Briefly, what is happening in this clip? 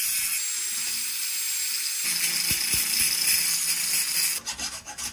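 Angle grinder grinding steel in several runs with short pauses between them.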